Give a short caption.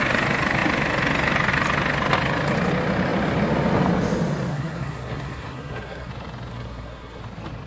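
Isuzu D-Max V-Cross pickup's diesel engine working hard while its tyres churn through loose sand.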